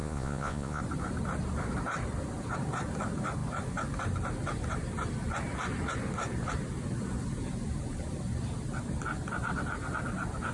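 Metal dip-pen nib scratching on paper in a quick run of short hatching strokes, several a second. The strokes pause for a couple of seconds, then start again near the end.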